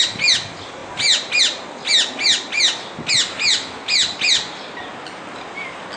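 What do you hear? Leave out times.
Rose-ringed parakeet calling.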